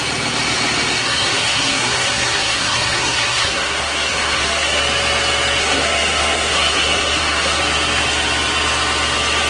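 Vevor MX 400 mini lathe running steadily, its motor and gears making a level hum and whine as a carbide insert turns an aluminium part under power feed. The tone shifts slightly about three and a half seconds in.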